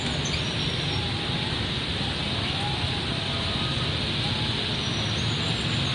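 Steady hiss of heavy rain, with a few faint high chirps.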